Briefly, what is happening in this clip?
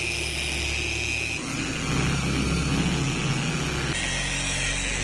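Handheld electric car polisher with a foam pad, running steadily against the paint of a hood: a continuous motor whine with a high steady tone.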